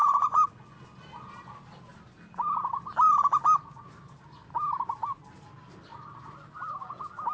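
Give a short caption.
Zebra dove (perkutut) singing.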